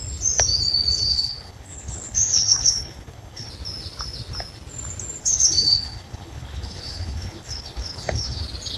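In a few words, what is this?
songbird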